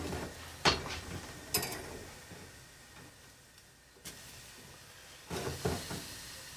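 Mushrooms sizzling in a wire-mesh strainer basket over an open gas burner flame: a soft hiss with a handful of sharp crackles spread through it.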